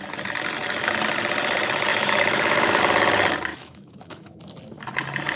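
Vigorelli sewing machine stitching through a folded plastic rice bag, running for about three and a half seconds, stopping for about a second and a half, then starting up again.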